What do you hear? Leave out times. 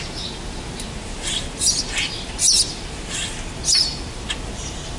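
Backyard songbirds chirping: short, high calls scattered throughout.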